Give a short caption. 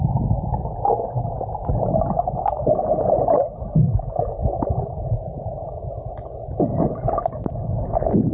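Muffled underwater rumble and gurgling of water moving around a submerged action camera's microphone, broken by irregular low knocks and bubbly swells as the swimmer moves.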